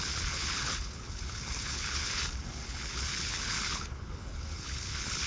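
Park fountain jets splashing, a steady hiss of falling water whose spray swells and eases in turn about every second and a half.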